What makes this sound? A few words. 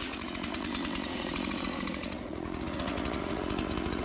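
chainsaw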